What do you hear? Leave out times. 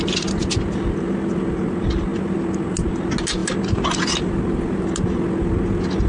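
Plastic Lego bricks and plates clicking and clattering as they are picked up and handled on a tabletop: scattered sharp clicks, some in quick clusters, over a steady low hum.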